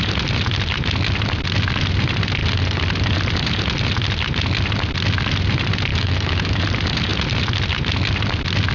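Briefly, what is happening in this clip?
Fire roaring and crackling: a steady rushing noise dotted with many small crackles and pops, over a low steady rumble.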